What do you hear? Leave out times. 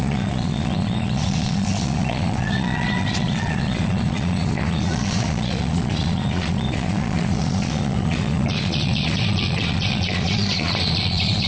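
Outdoor rural ambience.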